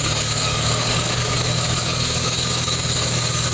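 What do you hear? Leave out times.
Off-road jeep's engine running steadily while its front winch pulls it forward out of a hollow, with a steady whine over the engine note; it grows a little louder as the jeep comes closer.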